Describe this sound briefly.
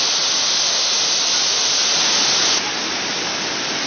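Water pouring down a large illuminated fountain's cascades and jets into its basin: a loud, steady rush.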